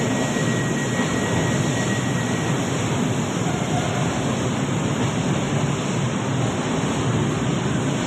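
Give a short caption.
Light-rail train pulling into a station along the platform.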